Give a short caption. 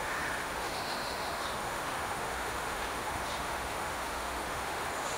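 Outdoor winter ambience: a steady background hiss with faint, brief high-pitched bird chirps scattered here and there.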